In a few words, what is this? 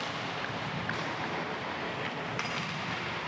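hockey stick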